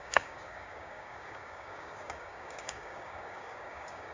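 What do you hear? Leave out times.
Scattered small clicks and ticks of a Boker Plus Bushcraft Kormoran knife blade cutting into a cedar stick, over near silence.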